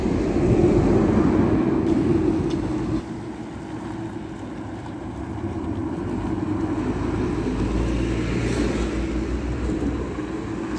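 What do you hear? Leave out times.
Articulated city bus engine running with a steady drone as the bus drives past.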